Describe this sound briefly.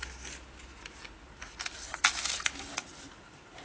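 Camera box being unpacked by hand: cardboard flaps and inner box scraping and tapping, and paper rustling.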